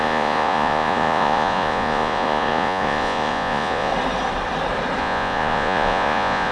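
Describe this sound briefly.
Intermodal container freight train of mostly empty flat wagons rolling steadily past, a continuous rumble of wheels on rail.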